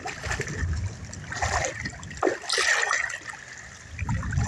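Shallow seawater sloshing and splashing around the legs of people wading through it, with irregular splashes and one sharper splash about halfway through.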